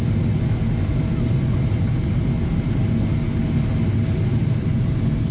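Cabin noise inside a Boeing 777-200 climbing after takeoff: a steady low rumble of the engines and rushing air, with a faint steady hum above it.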